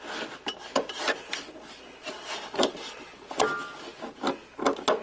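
Parking brake cable hardware being worked into place by hand: scattered small metal clicks with rubbing and scraping. A sharp metallic click about three and a half seconds in rings briefly.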